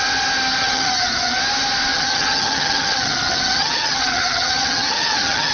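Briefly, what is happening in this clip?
Motors of a GEPRC CineLog 35 cinewhoop FPV quadcopter.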